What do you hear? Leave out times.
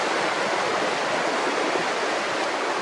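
A mountain river running in a steady, even rush of water.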